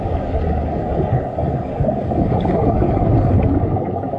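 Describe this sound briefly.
Underwater sound picked up by a diver's camera: a steady, muffled low rumble of water and exhaled bubbles.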